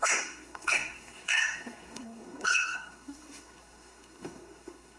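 Two-week-old Chinook puppy giving four short, high-pitched yelps in under three seconds, the last one held a little longer.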